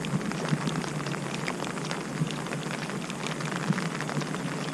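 Rain falling steadily, with a scatter of small drop ticks close by and one sharper tick about four seconds in.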